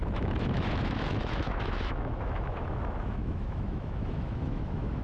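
Wind buffeting the microphone of a camera filmed from a moving car, a loud steady rush with vehicle road noise underneath.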